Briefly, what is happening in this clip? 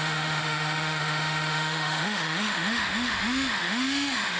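Small two-stroke nitro RC car engine fitted with a miniature turbo, running on the bench and revved in repeated short throttle blips, each rising and falling, with a steady idle in between.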